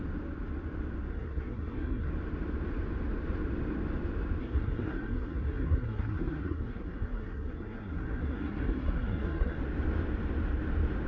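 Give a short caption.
Airflow rushing over the camera microphone of a paraglider pilot in flight: a steady low rumble with a breathy hiss above it, swelling slightly from time to time.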